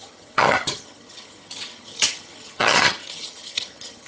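Scissors snipping and handling strips of duct tape: several short, sharp crackly noises, the longest and loudest about three seconds in.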